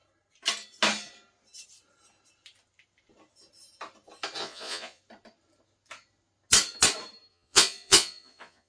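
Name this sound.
bicycle parts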